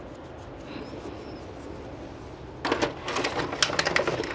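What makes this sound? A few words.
egg carton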